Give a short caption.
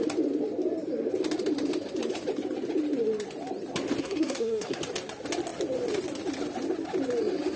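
A flock of teddy pigeons cooing together, many overlapping coos running on without a break, with a few brief sharp clatters now and then.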